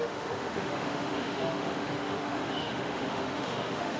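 Steady drone of fire-truck diesel engines running at the fire scene.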